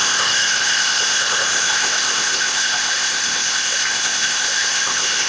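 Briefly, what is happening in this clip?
A kitchen faucet runs steadily into a stainless steel sink.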